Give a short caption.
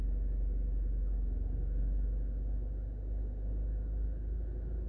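Road traffic on a wide multi-lane street.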